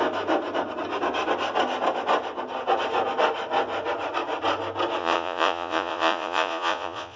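Fast, even rasping strokes, like sawing or filing, that continue steadily and cut off abruptly at the end.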